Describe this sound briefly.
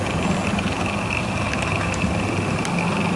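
Model steam locomotive running along the track: a steady low motor-and-gear hum with a thin high whine over it, and a few sharp clicks from the wheels on the rails.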